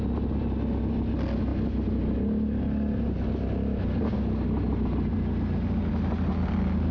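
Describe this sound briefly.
ATV engine running steadily under riding, revving up and dropping back several times.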